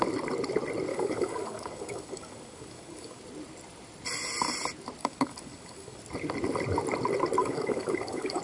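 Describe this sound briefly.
A scuba diver breathing through a regulator underwater.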